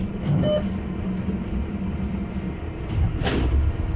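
Inside a Heuliez GX337 electric bus under way: a steady low hum and rumble, broken by two sharp clacks, a small one at the start and a loud one about three and a half seconds in. A brief faint tone sounds just under a second in.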